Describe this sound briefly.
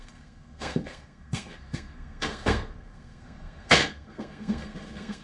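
Irregular metal clunks and knocks, about seven or eight in all.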